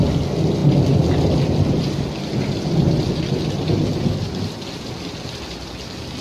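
Thunder rumbling over a steady downpour of rain. The deep rumble rolls for about five seconds and fades away, while the rain keeps hissing.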